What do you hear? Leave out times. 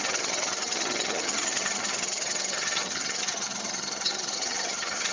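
Orimas BC-02 scallion cutting machine running and slicing scallions: a loud, rapid, dense clatter over a steady motor hum.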